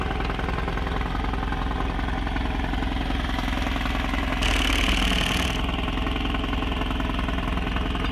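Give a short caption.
An engine running steadily at idle.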